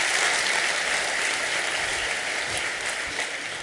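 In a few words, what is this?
applause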